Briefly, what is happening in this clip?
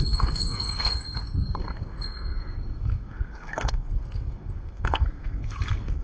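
Small bite-alarm bell on a bottom fishing line jingling, a fish tugging at the bait.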